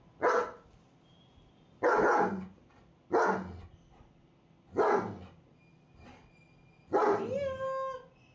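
German Shepherd barking five times, about a second and a half apart, the last bark drawn out into a whining tone.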